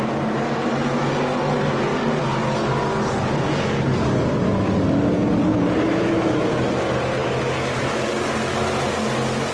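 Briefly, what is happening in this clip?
Several Factory Stock dirt-track race cars' engines running together on the track, their pitch rising and falling as the cars accelerate and lift through the turns in a steady, overlapping din.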